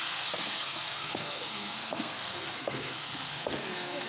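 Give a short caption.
Sliced onions and whole spices sizzling in hot oil in a large aluminium pot.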